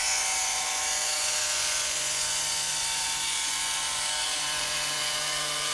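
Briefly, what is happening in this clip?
SWIX Evo Pro electric edge tuner running, its fine stone spinning at high speed and grinding the side edge of a ski.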